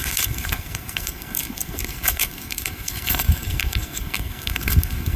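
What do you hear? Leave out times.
Irregular small clicks and crinkling over a low rumble, like something being handled close by.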